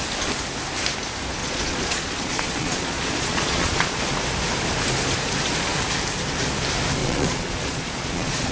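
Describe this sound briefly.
Steady rain falling on wet brick paving and hail-strewn grass, with many small sharp ticks of single drops striking, at the tail end of a hailstorm.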